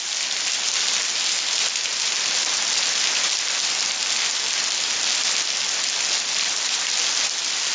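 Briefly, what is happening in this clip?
Heavy typhoon rain pouring steadily onto a garden, gravel, paving stones and tiled roofs: a dense, even hiss.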